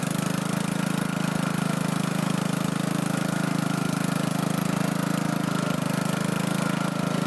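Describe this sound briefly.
Riding lawn tractor's engine running steadily under way.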